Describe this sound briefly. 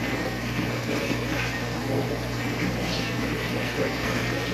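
Aquarium water splashing and trickling steadily over a constant low electrical hum from the tank's pump.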